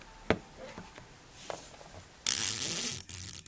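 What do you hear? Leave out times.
Clockwork mechanism of a pull-string shaking Yoshi plush toy running.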